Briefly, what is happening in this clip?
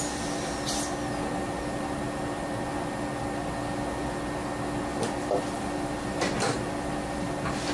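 Dental handpiece with a round bur cutting into a plastic typodont tooth: two spells of high, hissing whine whose pitch wavers and glides as the bur is pressed and eased off, over a steady low hum.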